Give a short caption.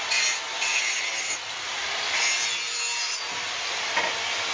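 A heavy steel knife chopping green bamboo on a wooden block.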